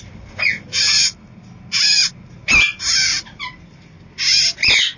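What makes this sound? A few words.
birds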